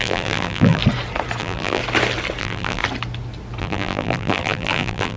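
Crinkling and rustling of mail packaging being handled and unwrapped, a quick irregular string of small crackles.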